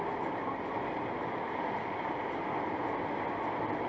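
Steady road and wind noise of a car cruising at highway speed, heard from inside the cabin through a dashcam microphone.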